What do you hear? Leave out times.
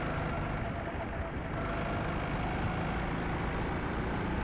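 Rental go-kart's engine heard on board.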